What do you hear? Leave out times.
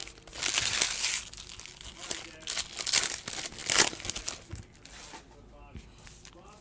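Foil trading-card pack wrappers crinkling and tearing as packs are ripped open and handled, in repeated bursts of sharp crackle with short pauses between.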